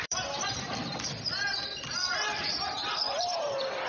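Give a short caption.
Basketball game sound in a gym.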